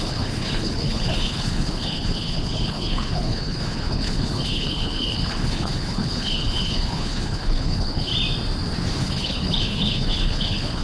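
Tropical forest ambience: a steady high-pitched insect drone, with short chirps repeating singly and in quick little groups, more often in the second half, over a low rumbling background.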